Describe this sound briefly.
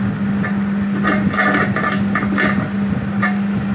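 Metal fittings and a pressure switch being handled, threaded and screwed onto an air compressor tank: scattered small clicks, taps and clinks over a steady low hum, with a few short high squeaks.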